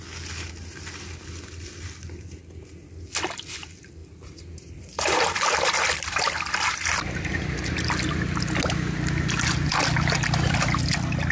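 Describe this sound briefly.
River water sloshing and splashing as vegetables are rinsed by hand in the shallows.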